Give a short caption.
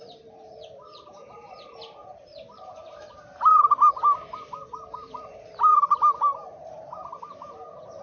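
Male zebra dove (perkutut) singing in breeding condition.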